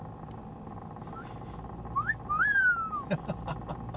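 A rooster crows once about two seconds in: a short rising note, then a longer note that rises and falls slowly. A car engine idles steadily underneath, and a few sharp clicks follow near the end.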